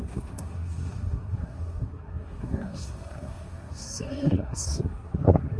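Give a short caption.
Jeep Wrangler door latch clicking as the outside handle is pulled and the door swings open, with a steady low rumble of wind and phone handling.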